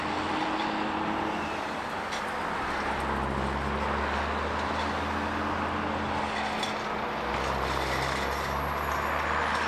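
Diesel engine of a Hyundai HX480L crawler excavator running: a steady low drone that swells and eases every few seconds, over a broad mechanical hiss.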